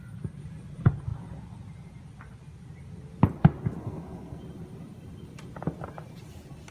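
Aerial fireworks display going off: a few scattered sharp bangs, the loudest two close together about three and a half seconds in, over a steady low rumble.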